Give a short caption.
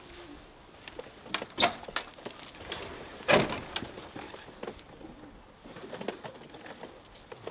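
Domestic pigeons cooing low, with scattered clicks and knocks from the wooden pigeon-loft door and its metal bolts being handled.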